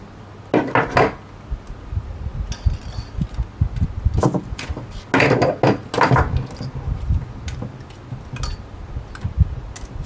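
Jewellery pliers and fine wire being handled on a work mat while wire is wrapped around a wirework frame. A quick run of three metallic clicks comes about half a second in, and a louder cluster of clicks and clatters around six seconds as the pliers are put down. Lighter ticks and rustles follow as the fine wire is pulled through and wrapped.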